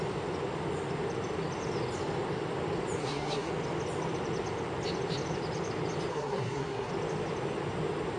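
Steady distant roar of Iguazu Falls, an even rushing rumble, with scattered short high chirps over it.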